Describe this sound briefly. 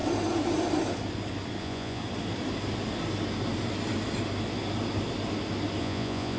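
Steady machine hum.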